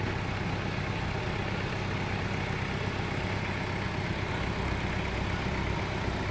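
A vehicle engine idling steadily, a low even rumble. It is briefly muffled for about half a second at the start.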